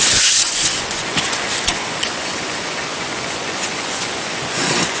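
Pencil scratching on paper as a line is drawn along a ruler: a short scratchy stroke just after the start, a sharp click about two seconds in, and another faint stroke near the end.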